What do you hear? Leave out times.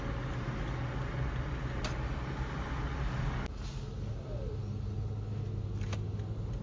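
A car driving, heard from inside the cabin: a steady low engine hum under road and tyre noise.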